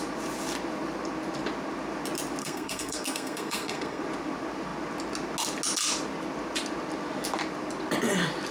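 Steamed blue crab and prawn shells being cracked and picked apart by hand: scattered sharp snaps and clicks of shell, with a burst of loud cracks about five and a half seconds in and another near the end.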